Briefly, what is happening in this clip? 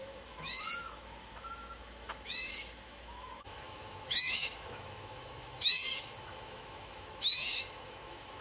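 Caged songbirds calling.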